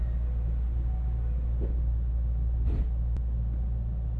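Steady low hum of a 225-series electric train standing at a station, heard from inside the passenger car. A couple of faint knocks and one sharp click come about three seconds in.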